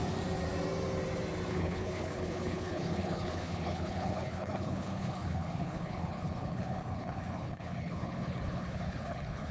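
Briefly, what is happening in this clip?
Tractor diesel engines, a Case IH Magnum 315 and a New Holland TM190, running hard under load as the Case tows the stuck New Holland and its loaded grain trailer.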